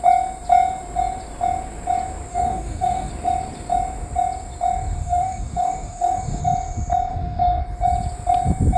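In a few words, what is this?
crossing bell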